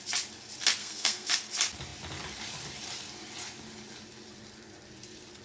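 Silicone spatula scraping and stirring a thick vegetable and tomato stew in a coated pot, a quick run of strokes about three a second for the first two seconds, then the stew frying with a steady sizzle.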